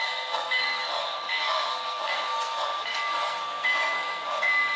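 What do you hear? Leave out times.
Model steam locomotive's sound system chuffing steadily, with a steady high whine underneath, as the locomotive and its cars roll past on the track.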